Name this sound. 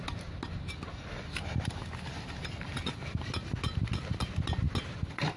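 knife chopping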